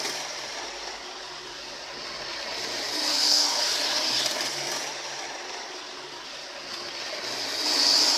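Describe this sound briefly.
Lima OO-gauge Class 156 Super Sprinter model train running laps of a small test loop.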